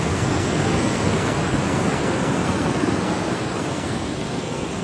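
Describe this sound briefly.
Ocean surf.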